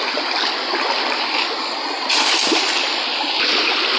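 Shallow rocky stream flowing steadily, with a brief splash of water a little past halfway.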